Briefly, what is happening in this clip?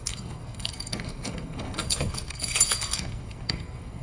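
Keys jangling and clinking in a run of small metallic chinks.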